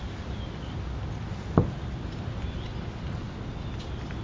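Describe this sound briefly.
A handful of light clicks and taps of plastic carburetor parts being handled (the float and float bowl of a Briggs and Stratton 550EX carburetor).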